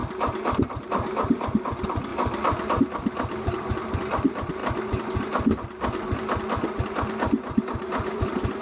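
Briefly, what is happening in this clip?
Sears Suburban garden tractor's Tecumseh engine running steadily at idle, just after being started.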